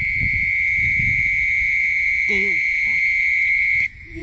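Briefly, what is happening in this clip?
A night chorus of insects, a steady high-pitched trill that never breaks, with footsteps squelching and rustling along a muddy field bund underneath.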